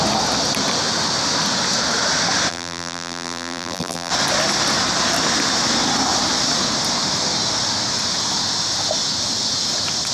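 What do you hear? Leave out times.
A steady outdoor hiss with a few sharp clicks and snaps scattered through it.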